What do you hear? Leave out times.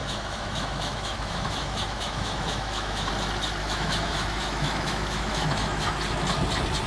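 Tractor engine running steadily while it drives a vintage Massey Ferguson small square baler picking up hay.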